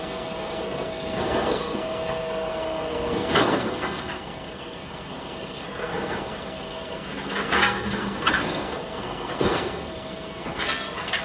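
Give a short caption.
Backhoe loader's diesel engine running steadily with a constant whine.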